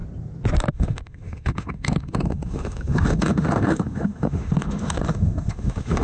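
Irregular knocks, taps and rubbing close to the microphone, starting about half a second in and continuing densely, over low wind rumble on the microphone: handling noise as the camera is jostled.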